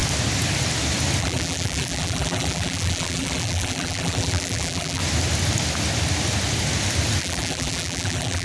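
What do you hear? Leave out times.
Steady rain of a sun shower falling, with a continuous low rumble underneath.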